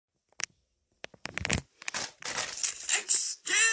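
Foil snack bag of Takis crinkling and rustling as it is grabbed and handled, preceded by a few sharp clicks. A high-pitched voice cries out near the end.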